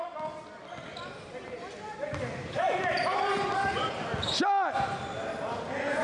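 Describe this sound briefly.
Basketball game play on a hardwood gym court: the ball bouncing, sneakers squeaking in short rising-and-falling chirps, and voices calling out, all echoing in the large hall.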